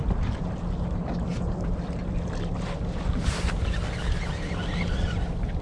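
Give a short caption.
Wind buffeting the microphone over a steady low rumble.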